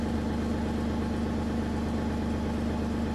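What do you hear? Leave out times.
The 49 HP turbo diesel engine of a Mongoose 184-HD trailer jetter running at a steady speed, driving the high-pressure pump as it circulates antifreeze through the jetter hose during winterization.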